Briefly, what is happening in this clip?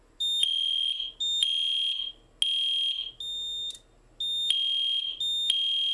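EST Genesis horn strobe sounding the temporal-3 evacuation pattern: three short horn blasts and a pause, repeating, because a pull station has put the fire alarm panel into alarm. Shorter, higher beeps sound between the blasts.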